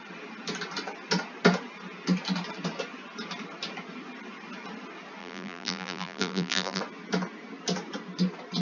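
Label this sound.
keyboard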